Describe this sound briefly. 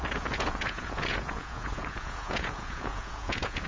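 Wind buffeting the microphone of a camera on a moving open jeep, in irregular gusts over a steady low rumble of engine and tyres on the road.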